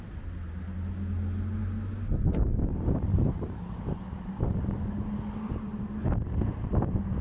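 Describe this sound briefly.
Street traffic: car and truck engines running and passing through an intersection, with a steady low hum.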